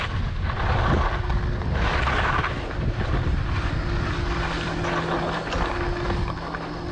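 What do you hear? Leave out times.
Wind buffeting a helmet-mounted camera's microphone as a skier rides down a groomed slope.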